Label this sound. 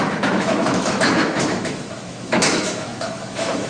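bowling pins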